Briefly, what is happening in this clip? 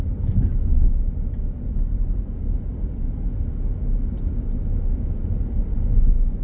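A car driving at town speed, heard from inside the cabin: a steady low rumble of engine and tyre noise.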